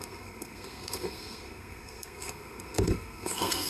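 A DIP microcontroller chip being pressed into its IC socket on a circuit board: faint clicks of handling, and one dull thud a little over two and a half seconds in as it is pushed home.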